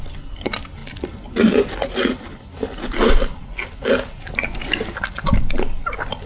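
Candy being chewed and crunched close to the microphone: irregular crunches and small wet clicks, the loudest about three and five seconds in.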